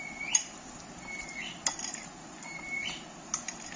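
Metal spoon stirring marinated chicken pieces in a glass bowl, with a sharp clink against the glass every second or so and short high squeaks in between.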